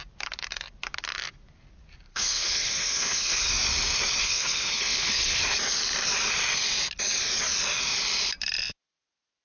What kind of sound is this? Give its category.
Sound effects > Objects / House appliances